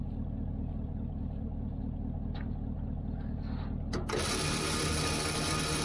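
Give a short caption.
Electric trailer winch running in pulls as it drags a non-running truck up onto a car trailer.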